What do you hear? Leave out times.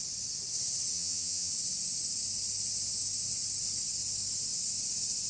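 Steady high-pitched chorus of insects chirring outdoors.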